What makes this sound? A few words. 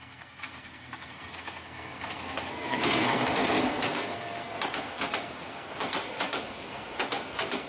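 train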